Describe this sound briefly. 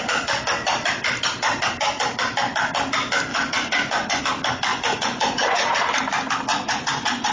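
Eggs being beaten with a metal spoon in a glass bowl.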